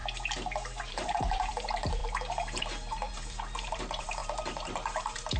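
Liquid egg whites pouring in a steady stream into a drinking glass.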